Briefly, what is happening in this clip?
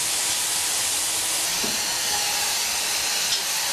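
Hand-held paint spray gun hissing steadily as it sprays paint onto an aircraft fuselage.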